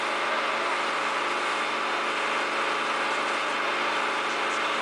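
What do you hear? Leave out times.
Fire engine's engine running steadily, driving the pump that feeds the hose lines, with a faint regular pulse in its drone.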